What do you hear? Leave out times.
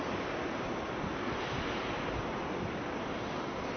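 Steady, distant rushing roar of a Boeing 737-700's CFM56 jet engines at low taxi power as the airliner turns onto the runway, with a few faint swells of higher engine whine.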